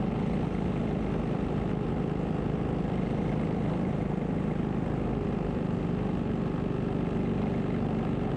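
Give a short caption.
Several go-kart engines idling steadily with the karts stopped on the track, a low, even engine note with no revving.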